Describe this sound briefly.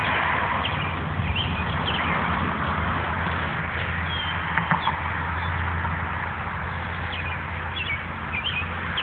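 Small birds chirping on and off, short high chirps scattered throughout, over a steady low hum.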